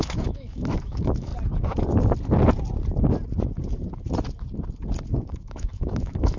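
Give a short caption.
Handling noise from a covered camera rubbing and knocking against clothing or skin.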